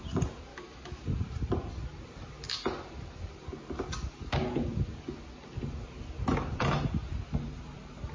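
Kitchen knife paring the rind off a hand-held slice of squash: irregular scraping and cutting strokes, with a few sharp clicks and knocks.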